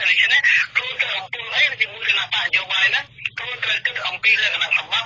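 Speech only: continuous Khmer talk from a radio news broadcast, sounding thin and narrow like telephone audio.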